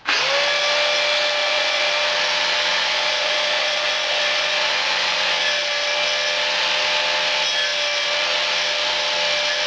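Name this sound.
angle grinder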